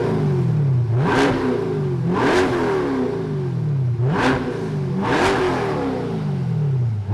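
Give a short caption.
2021 Corvette C8 Stingray's 6.2-litre LT2 V8 revved in place through a custom stainless steel cat-back exhaust with X-pipe and mufflers. It makes about eight quick throttle blips, each climbing sharply and falling back more slowly to idle.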